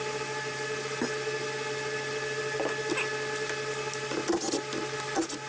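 Cordless drill-driver run in three short bursts, backing out the bolts on the plunger head of a Bosch CP4 diesel injection pump, over a steady background hum. A single sharp click comes about a second in.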